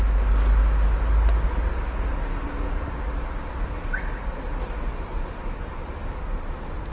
all the mornings of the ... - jan 20 2013 sun